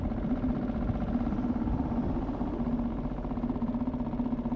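A small motor running steadily with a buzzing hum, at one even pitch.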